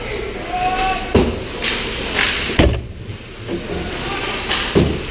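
Ice hockey play at the net: three sharp knocks of stick and puck, about one to two seconds apart, with a brief hiss of skate blades scraping the ice between them, over the steady rink noise.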